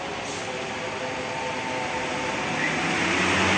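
Diesel engine of a departing Rosalia Indah intercity bus running as it pulls away, growing louder toward the end.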